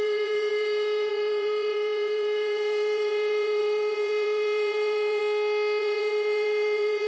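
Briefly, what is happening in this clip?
E57 electromechanical civil-defence siren sounding one loud, steady tone that holds the same pitch without rising or falling. This is the German 'Entwarnung' all-clear signal, a one-minute continuous tone.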